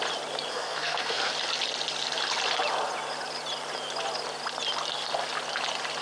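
African elephants drinking at a waterhole: water trickling and splashing as they draw it up in their trunks and pour it into their mouths, with many small drips and clicks.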